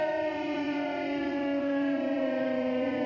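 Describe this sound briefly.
Air-raid civil defence siren sounding the all-clear.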